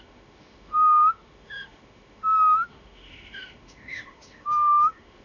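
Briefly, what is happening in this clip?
Caged cockatiels whistling and chirping.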